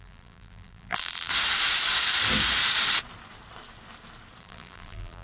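Food sizzling in a hot frying pan: a loud sizzle starts about a second in and cuts off abruptly after about two seconds, followed by a fainter sizzle.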